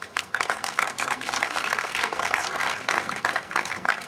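Audience applauding: a few claps at first, quickly filling into dense applause, then thinning to scattered claps near the end.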